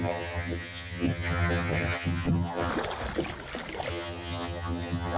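River water splashing and trickling as someone moves through it, with scattered small knocks and one sharp thump about two seconds in.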